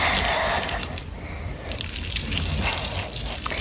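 Hands kneading and squishing a blob of homemade slime as it is activated with saline solution: faint, with small scattered clicks.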